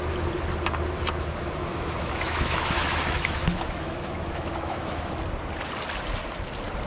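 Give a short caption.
Shallow river water running over a stony bank, with wind buffeting the microphone as a low rumble.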